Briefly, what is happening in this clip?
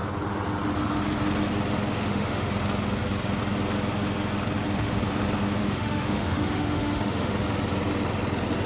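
Oleo-Mac ride-on lawn tractor's engine running steadily as the tractor drives.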